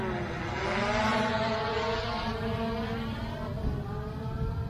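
DJI Mavic Air 2 quadcopter's motors and propellers whining as it climbs away. The whine drops sharply in loudness at the start, dips in pitch about half a second in, then holds steadier and fainter. The drone was repaired after a dunk in water and sand, and it is flying normally.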